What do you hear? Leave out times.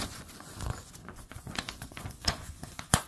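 Pages of a large 1982 hardcover art album being turned and smoothed flat by hand: paper rustling with sharp crackles and snaps. It comes in two bouts.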